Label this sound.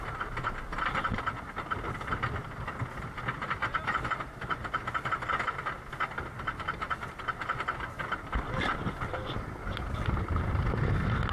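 roller coaster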